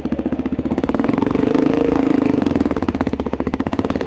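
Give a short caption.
Honda XR600R single-cylinder four-stroke dual-sport motorcycle engine running while riding along a trail, its revs rising and falling with the throttle.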